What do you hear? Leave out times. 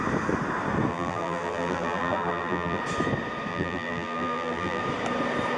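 PKP Intercity passenger train hauled by an EU160 electric locomotive passing through the station: a steady noise of the locomotive and coaches running over the tracks.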